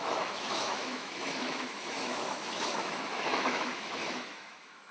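Passenger train passing close by at speed: a loud, steady rush of wheels on rails that dies away near the end.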